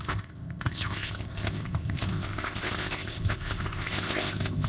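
Soft, dusty cement crumbled by hand over a tub of water, with gritty crackling as the block breaks and small pieces trickle and splash into the water. It grows denser and louder after about a second, over a low steady rumble.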